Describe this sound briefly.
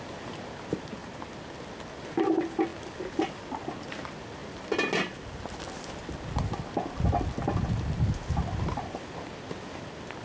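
Steady sizzling from a pan on a wood-fired brick stove.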